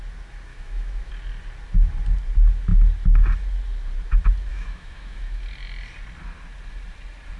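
Irregular low thuds and scuffs close to a helmet-mounted camera as a rider handles a dirt bike lying on its side in dry brush. The loudest knocks come in a cluster about one and a half to four and a half seconds in, and the sound cuts off just before the end.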